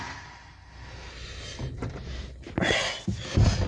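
A quiet car cabin, then a few low thumps and scuffs near the end from a handheld phone camera being moved about.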